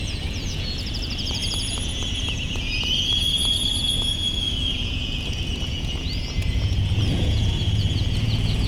United States Minor Outlying Islands - Laysan albatross soundscape ...
Laysan albatross soundscape ... Sand Island ... Midway Atoll ... bird calls ... laysan albatross ... canaries ... bristle-thighed curlew ... open lavalier mics on mini tripod ... background noise ... Midway traffic ... handling noise ... some windblast ...
15 March